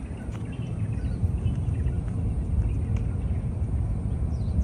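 Outdoor ambience: an uneven low rumble, with scattered bird chirps and a couple of quick downward-sweeping calls near the end, over a thin, steady, high-pitched insect drone.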